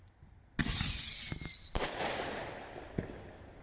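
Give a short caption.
Fireworks going off.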